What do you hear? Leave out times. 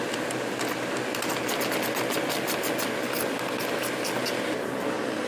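Hand ratchet clicking in short runs as it backs out 10 mm bolts under a car's front bumper, with a few sharper clicks, over a faint steady hum.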